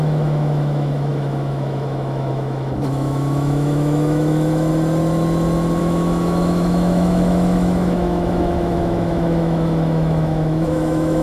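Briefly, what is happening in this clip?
Honda CB650R's inline-four engine pulling on the road.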